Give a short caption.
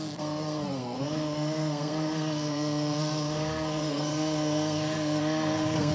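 Stihl multi-tool power head with its edger attachment running as the blade slices a line through thick turf, the engine note rising and dipping with the load.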